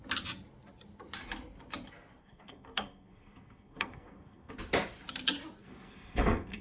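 Irregular clicks, knocks and scrapes of a screwdriver and metal parts as the head of a boiler's circulating pump is worked on, with one heavier thump about two-thirds of the way through.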